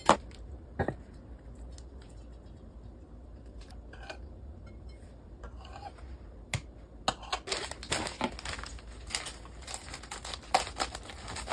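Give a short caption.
Food-prep sounds: a knife slitting and crinkling a plastic bag of shredded cabbage, with sharp knocks of the blade on a bamboo cutting board.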